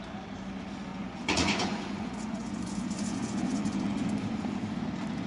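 JCB backhoe loader's diesel engine running steadily while it digs, with one sharp knock about one and a half seconds in, then the engine working a little harder.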